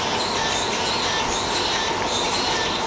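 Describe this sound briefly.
Insects chirring steadily in the background, a continuous high-pitched drone.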